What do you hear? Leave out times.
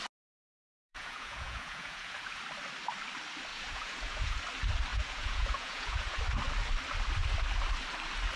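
Small forest stream running, a steady rush of flowing water.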